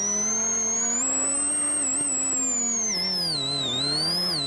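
Suzuki Swift Super1600 rally car's engine heard from inside the cabin, driving hard out of a hairpin. The engine note climbs steadily for about two seconds, then falls away and steadies again near the end as the revs drop.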